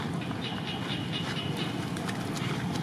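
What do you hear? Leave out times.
A young long-tailed macaque wading in a shallow muddy puddle.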